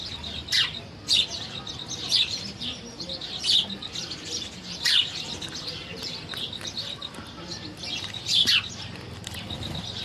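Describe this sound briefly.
Small birds chirping.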